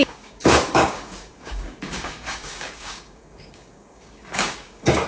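Metal parts of an old door lock clicking and clinking as they are handled at the door while it is taken apart: two sharp clicks about half a second in, faint taps after, and two more sharp clicks near the end.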